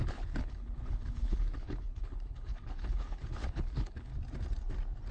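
Heavy electric scooter jolting over a rough forest dirt track: a steady low rumble with irregular knocks and rattles as the frame and deck shake over the bumps.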